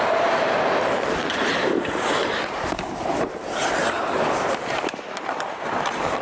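Ice hockey play: skate blades scraping and carving on the ice. About three seconds in a sharp crack marks a shot on goal, followed by scattered smaller clacks of sticks and puck.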